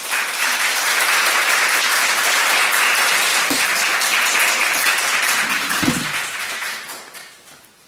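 Audience applause after a lecture: steady clapping for about seven seconds that dies away near the end, with a brief low thump about six seconds in.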